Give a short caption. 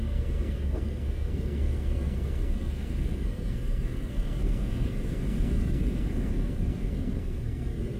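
Car driving on a snowy road.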